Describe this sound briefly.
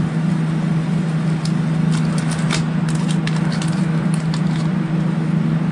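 Light clicks and crinkles of small parts and a small plastic zip bag being handled.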